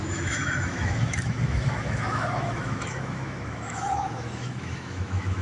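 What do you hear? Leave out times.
Low, uneven rumble of a car engine running, with faint voices in the background.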